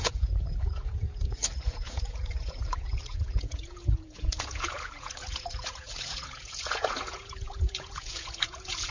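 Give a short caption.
Water trickling and splashing, over a steady low rumble.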